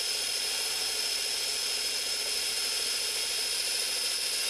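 Sylvania SV2000 VCR/DVD combo rewinding a VHS tape: a steady, faint whir with a thin high tone.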